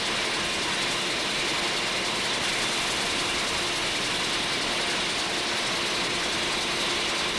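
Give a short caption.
MAN B&W L35MC Mk6 two-stroke low-speed marine diesel engine running steadily, heard close up: a dense, even mechanical din with a faint steady hum in it.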